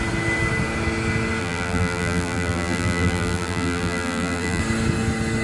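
Gas-powered backpack leaf blower running steadily as it blows leaves, a constant engine drone with a steady whine over rushing air.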